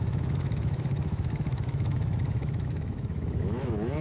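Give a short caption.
ATV engine running steadily while riding along a dirt trail, a loud low drone that holds almost level throughout.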